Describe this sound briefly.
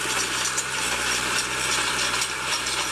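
Fiatagri 80-90 tractor's diesel engine running steadily under load while pulling a five-tine subsoiler through dry ground, with a continuous clatter and scraping from the working implement and the soil.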